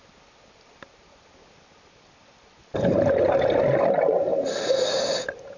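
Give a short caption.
Scuba diver breathing through a regulator underwater.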